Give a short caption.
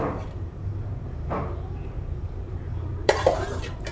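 Tableware clinking.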